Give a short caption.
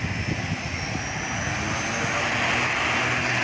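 Twin-turboprop ATR 72 airliner rolling along the runway with its engines and propellers at power.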